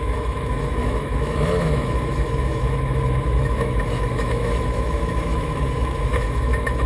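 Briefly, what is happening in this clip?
Formula Mazda race car's Mazda rotary engine, heard onboard, idling with a couple of short throttle blips.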